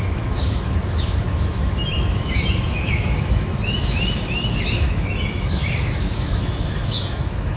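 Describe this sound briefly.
Steady rush of a shallow woodland creek flowing over a riffle, with birds calling on top.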